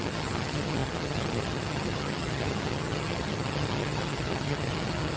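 The Khlong Phlu waterfall's falling water, a steady, even rushing noise.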